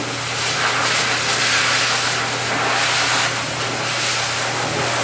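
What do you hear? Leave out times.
High-velocity pet dryer blowing through its hose and nozzle.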